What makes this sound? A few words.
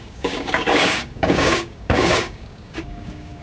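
scraping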